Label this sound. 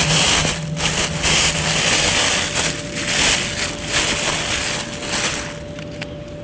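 plastic bag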